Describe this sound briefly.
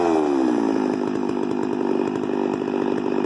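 Chainsaw running at full throttle while cutting wood, its pitch dipping again and again as the chain bites.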